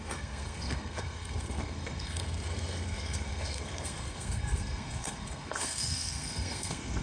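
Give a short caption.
Baitcasting rod and reel being cast.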